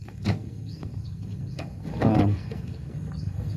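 A small bird giving a run of short, high, falling chirps, a few each second, outdoors over a steady low hum. A sharp knock comes about half a second in, and a brief louder sound near two and a half seconds in.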